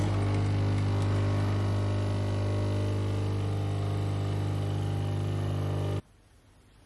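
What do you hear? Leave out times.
Magimix Nespresso capsule machine's pump buzzing steadily as it brews an espresso.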